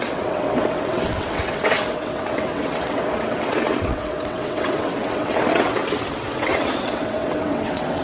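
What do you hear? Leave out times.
Shark Navigator upright vacuum running over bare concrete. Its spinning brushroll crunches and clatters on scattered small debris in many irregular clicks as it sucks the debris up, over the steady noise and whine of the motor.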